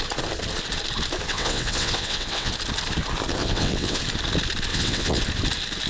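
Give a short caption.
Mountain bike ridden over packed snow: the tyres crunch and rumble on the snow.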